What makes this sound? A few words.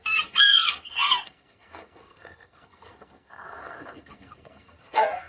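rooster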